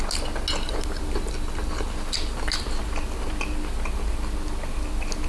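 A man chewing a mouthful of rice, beef and vegetables, with scattered short wet mouth clicks and smacks. A low steady hum runs underneath.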